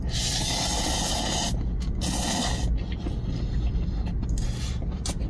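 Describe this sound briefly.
A person eating cup noodles.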